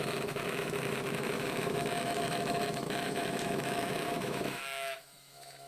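Scribbling machine's small DC motor with an eccentric weight buzzing, while its four felt-tip marker legs rattle and chatter on the paper as it jitters about drawing random lines. About five seconds in it is lifted off the paper: the rattle stops and only the motor's quieter hum is left.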